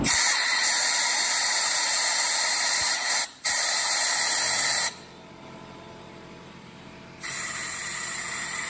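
Pressurised spray hissing from a nozzle into the jets of a two-stroke dirt bike's carburetor as it is cleaned out, in three long bursts with short breaks between them. In the longer break, about five to seven seconds in, a low steady hum remains.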